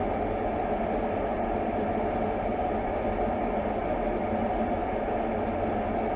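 Steady, unchanging drone of airflow and jet engine noise inside an aerial refuelling tanker's boom operator pod while it refuels an F-22 Raptor.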